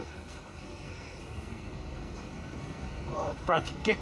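Low, steady rumble of a vehicle engine running close by, with a brief spoken word near the end.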